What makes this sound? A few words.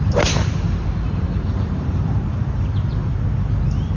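golf club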